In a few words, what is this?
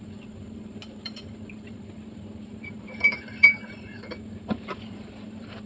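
spoon and cup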